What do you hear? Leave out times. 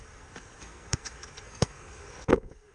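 A soccer ball being kicked and caught, heard as about four short, sharp thuds.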